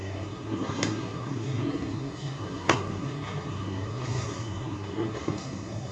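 A wooden rolling pin rolls a stuffed aloo paratha out on a stone kitchen counter, making a steady low rumble. A couple of sharp clicks come about a second and two and a half seconds in.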